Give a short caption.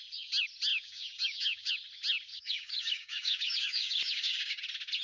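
Birds singing.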